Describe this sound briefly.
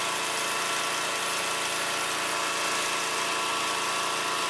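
An engine running steadily, its hum holding one unchanging pitch.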